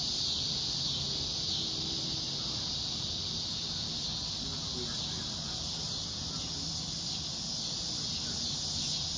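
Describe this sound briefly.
Cicadas singing in a non-stop chorus: a steady high-pitched buzz that holds without a break.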